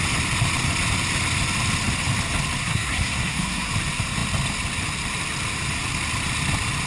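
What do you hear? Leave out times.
1929 Harley-Davidson JDH two-cam V-twin engine running steadily under way.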